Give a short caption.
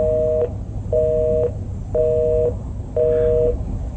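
Telephone busy signal.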